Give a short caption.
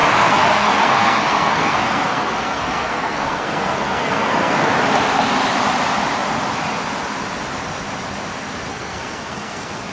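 Street traffic.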